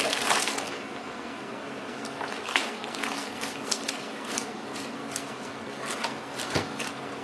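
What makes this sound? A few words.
soup straining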